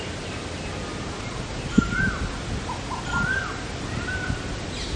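Several short bird calls, each rising then falling, through the second half, over a steady low outdoor rumble. A single sharp knock comes about one and a half seconds in.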